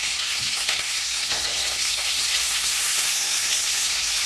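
Ring-shaped wekalim beef sausages sizzling steadily as they fry in oil in a pot until their outsides brown, with a few light clicks of metal tongs turning them.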